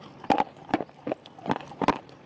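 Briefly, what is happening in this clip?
Wet red slate being crunched and chewed, a dense, irregular run of sharp crunches and clicks.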